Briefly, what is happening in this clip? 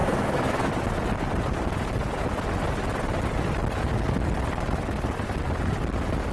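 Helicopter running steadily.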